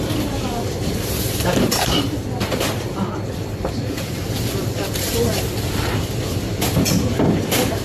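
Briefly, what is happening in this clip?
Kitchen background.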